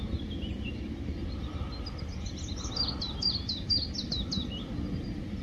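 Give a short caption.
A small songbird singing: faint twittering.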